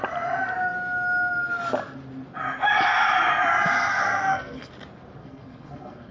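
Two long, drawn-out animal calls: the first steady and even for about two seconds, the second, about two and a half seconds in, louder and harsher.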